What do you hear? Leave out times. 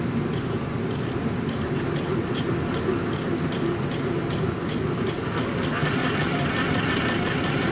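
Juki sewing machine stitching, chain piecing quilt fabric.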